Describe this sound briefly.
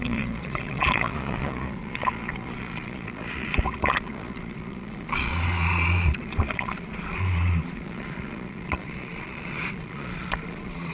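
A boat engine idling with a steady low hum.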